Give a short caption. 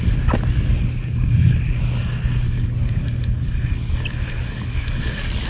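Spinning reel on a telescopic rod being cranked to wind in line, over a steady low rumble.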